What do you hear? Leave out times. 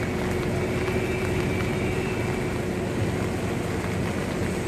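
Steady street noise of vehicles moving through heavy rain on a waterlogged road.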